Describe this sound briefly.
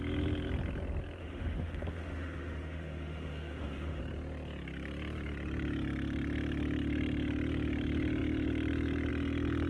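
A vehicle engine running steadily.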